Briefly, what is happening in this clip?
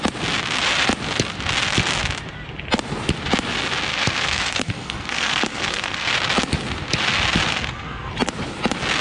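Aerial firework display shells launching and bursting in rapid succession: many sharp bangs, several close together at times, between stretches of hissing noise.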